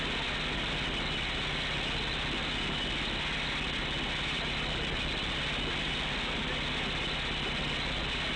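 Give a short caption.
Down-the-hole air hammer on a truck-mounted digger derrick drilling through solid rock: a loud, steady, rapid hammering with compressed air and rock dust blasting from the hole, over the rig's engine running.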